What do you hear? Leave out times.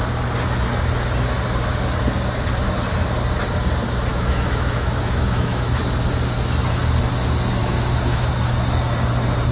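Steady outdoor chorus of insects, a continuous high-pitched trilling drone, over a steady low hum.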